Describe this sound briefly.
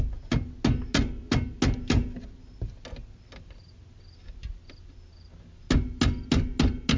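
Hammer striking a long screwdriver held against the jammed shifter linkage of a Polaris Sportsman 400 ATV, in sharp blows to knock the shifter loose. There are two quick runs of about eight or nine blows each.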